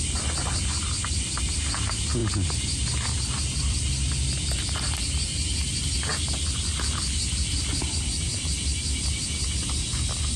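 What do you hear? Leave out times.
A steady, high-pitched chorus of insects with a fine pulsing texture, over a low outdoor rumble.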